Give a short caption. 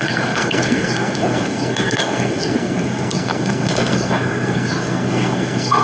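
Outdoor background ambience: a steady low hum with scattered small clicks and knocks.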